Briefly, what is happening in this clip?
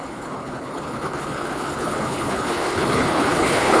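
An EU160 electric locomotive hauling an InterCity passenger train passes through a station.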